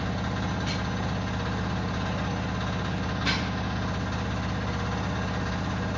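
An engine running steadily with an even low hum, with two short sharp clicks, one about half a second in and a louder one a few seconds later.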